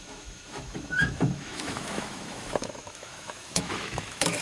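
Handling and movement noise as the camera is moved around inside the truck cab: scattered light knocks and rustles, with a cluster of sharp clicks near the end. A faint steady high tone sits underneath.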